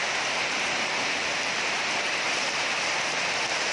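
Rain falling steadily, an even hiss that cuts off abruptly near the end.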